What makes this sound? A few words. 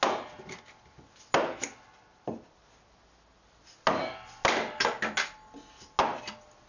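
mallet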